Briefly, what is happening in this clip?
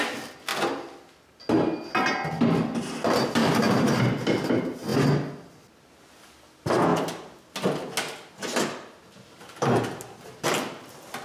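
Steel roll-cage main hoop knocking and clanking against a car's bare sheet-metal body as it is set into place, in irregular clusters of sharp knocks with short pauses between them.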